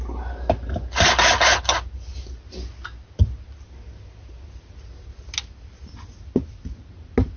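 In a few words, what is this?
cordless drill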